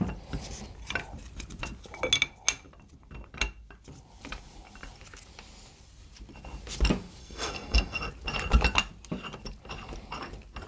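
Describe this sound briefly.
Steel adapter cups and the C-frame press of a bushing tool kit clinking and knocking irregularly as they are handled and fitted onto a power steering rack housing.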